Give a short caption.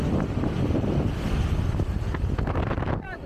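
Wind rushing over the microphone at a moving car's open window, over tyre and engine rumble.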